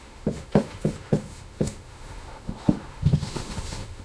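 Marker writing on a whiteboard: a string of short, irregular taps and strokes as the pen meets the board.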